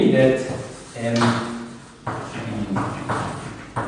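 Chalk writing on a blackboard: a series of short scratches and taps, about two a second, in the second half. Before them a man's voice murmurs briefly for the first second and a half or so.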